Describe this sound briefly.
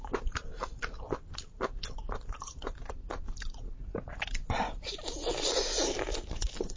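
Close-miked chewing of cooked octopus: a dense run of wet smacking clicks from the mouth.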